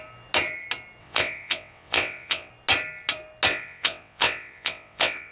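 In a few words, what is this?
hammer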